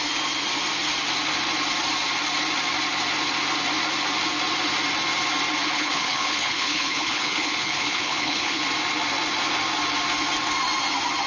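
Band sawmill running steadily, its blade sawing through a teak log. It is a steady machine hum with several fixed tones, and it drops in level near the end.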